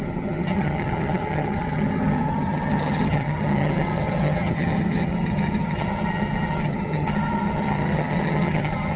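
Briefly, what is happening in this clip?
BMW M3 rally car's engine at full effort, heard from inside the cockpit, its pitch rising and falling as the car accelerates, brakes and changes gear through the bends, with a few brief drops in sound at the shifts.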